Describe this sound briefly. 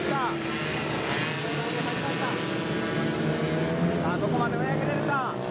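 A pack of small racing motorcycles passing and lapping, several engines revving at once, each rising and falling in pitch as the riders shift, brake and accelerate through the corners.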